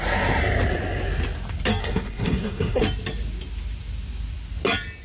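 Metal clinks and knocks of metalware being handled, several sharp strikes with the loudest clack near the end.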